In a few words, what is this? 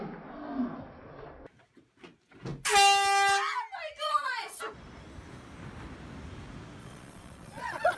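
horn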